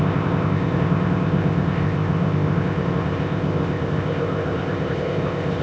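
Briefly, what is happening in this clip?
Large engine running steadily at a constant speed, a loud even drone that holds the same pitch throughout.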